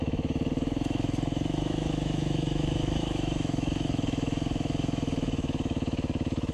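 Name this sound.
dirt bike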